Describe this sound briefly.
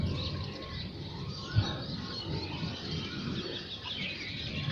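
Many birds chirping, short overlapping calls all through, over a steady low background rumble.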